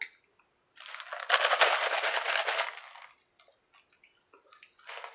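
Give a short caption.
Soft mouth clicks from chewing.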